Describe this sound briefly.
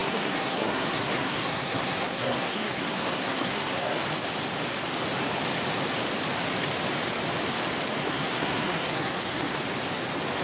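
Heavy rain pouring down in a downpour, a dense, steady hiss of rain.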